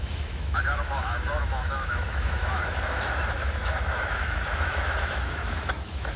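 Freight train boxcars rolling past, a steady low rumble from the wheels on the rails, with a wavering higher-pitched sound above it from about a second in.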